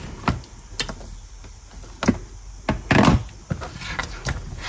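Desk handling noises: a series of knocks and light clatters as a calculator is put down and a paper budget planner is shifted and turned on the desk. The loudest clatter comes about three seconds in.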